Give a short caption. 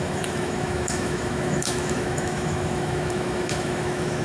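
Wood fire crackling.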